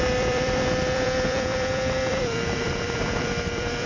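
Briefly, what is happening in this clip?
2019 Yamaha R6's 599 cc inline-four at full throttle.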